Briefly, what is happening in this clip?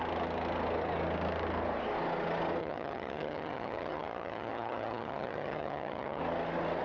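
Rescue helicopter running steadily nearby: the continuous beat of its rotors with turbine noise, loud throughout.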